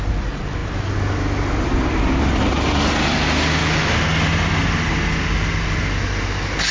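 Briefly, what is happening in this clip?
A steady low engine hum, with a road vehicle passing close by.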